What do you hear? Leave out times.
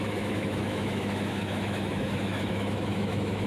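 Rice combine harvester's engine running with a steady, even drone.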